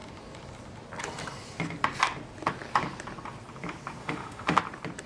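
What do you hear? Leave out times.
Hand screwdriver turning machine screws that fasten a foam RC plane's wing into brass fittings: scattered sharp clicks and small knocks, two early ones.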